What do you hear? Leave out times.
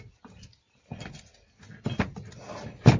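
Metal parts of a mini lathe being handled and set down on a workbench: a series of clunks and knocks with some scraping between them.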